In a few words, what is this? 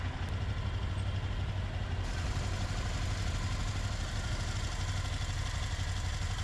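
motorcycle engine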